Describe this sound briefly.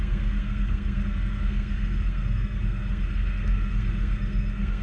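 Bell 206A JetRanger helicopter heard from inside the cabin in flight: a steady, loud drone of the main rotor, transmission and Allison 250 turboshaft engine. A thin, steady whine sits above it.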